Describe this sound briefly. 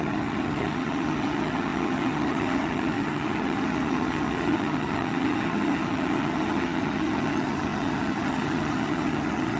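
A DISD SD300N wheel loader's diesel engine working as it pushes sand, uneven, with short knocks and clanks.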